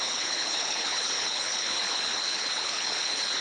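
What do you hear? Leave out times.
Steady rushing noise of a billet continuous casting machine running, with a constant high whine over it.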